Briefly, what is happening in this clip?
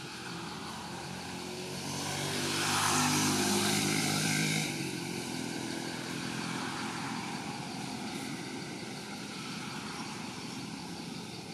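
Distant engine hum passing by, a low motor drone that swells and fades.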